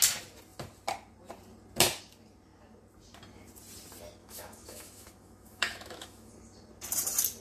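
Scattered knocks and clicks of small kitchen containers being handled and set down on a countertop, the loudest about one and a half seconds in, with a short rustle a little before the end.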